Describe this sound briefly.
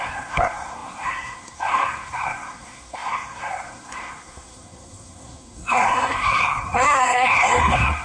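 Hounds baying in a run of short, repeated cries while running a hare's track.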